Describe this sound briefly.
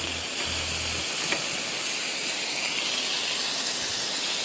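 Chicken breasts sizzling steadily as they cook in a hot pan.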